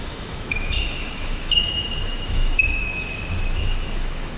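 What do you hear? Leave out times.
Badminton doubles rally in a sports hall: sneakers squeaking on the court floor and a few sharp racket hits on the shuttlecock.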